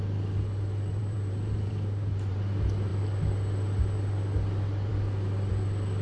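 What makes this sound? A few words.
hum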